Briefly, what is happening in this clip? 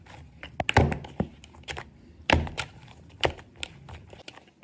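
Roti cane dough being mixed and kneaded by hand in a plastic bowl: scrunching of the crumbly dough with irregular soft thuds, and several louder thumps as it is pressed and pushed against the bowl.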